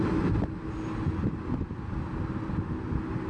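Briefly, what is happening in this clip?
Boeing 767 freighter's twin jet engines running at taxi power: a steady hum with one held mid-pitched tone.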